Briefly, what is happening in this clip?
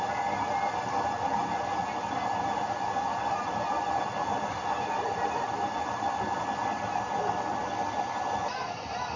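Electric blower fan running with a steady hum, forcing air into a homemade used-oil burner stove that is burning with the flame lit.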